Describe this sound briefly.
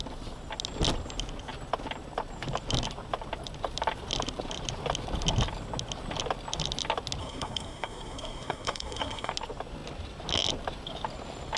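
Off-road vehicle driving over a rough gravel track, heard from inside the cabin: a continual clatter of rattles, clicks and jangles as it jolts along.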